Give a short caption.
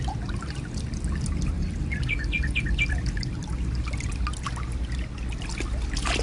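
Shallow creek trickling over pebbles.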